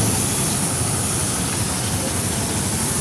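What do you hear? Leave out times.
Steady rumble of passing traffic, with a few short horn toots and high beeps.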